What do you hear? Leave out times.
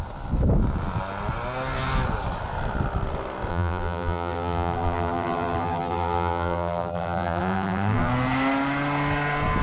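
Radio-control model airplane's OS .40 nitro engine buzzing in flight. Its pitch wavers and dips.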